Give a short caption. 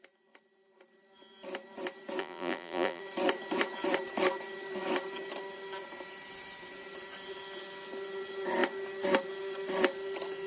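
Benchtop mortising machine running with a steady motor hum while its bit repeatedly plunges into a pine beam, giving a rapid run of sharp chopping clicks.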